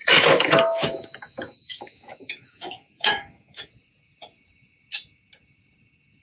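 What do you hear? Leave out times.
Hand tools working metal brake-line fittings: scattered clicks and clinks.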